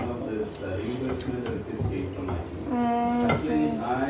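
A person's voice, talking or vocalising in short bits that the transcript does not catch, with one held note about three seconds in. A few light clicks are heard along with it.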